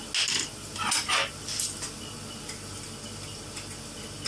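Small glass jar of seasoned salt being handled and shaken over a soup pot: a few short clicks and rattles within the first second and a half, then faint kitchen room tone with a low steady hum.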